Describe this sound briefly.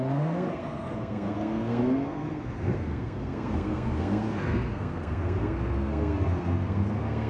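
Race-prepared cars, among them BMW 3 Series coupés, pulling away from the pit lane one after another, each engine note rising as it accelerates through the gears.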